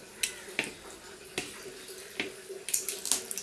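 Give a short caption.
Close-miked wet eating sounds of a man eating fish curry and rice by hand: moist chewing and smacking, with irregular sharp wet clicks.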